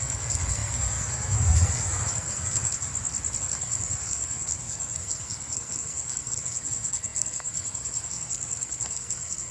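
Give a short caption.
Night insects, crickets, trilling in a steady high-pitched chorus. A low rumble.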